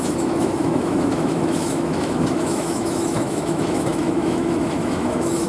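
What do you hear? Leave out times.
Class 37 diesel locomotive's English Electric V12 engine running with a steady drone, heard from the open cab window over the rush of wheels on rail and passing air.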